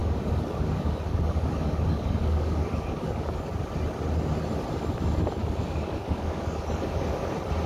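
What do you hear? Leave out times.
River passenger ship's engine running steadily under way, a low drone, with water rushing along the hull.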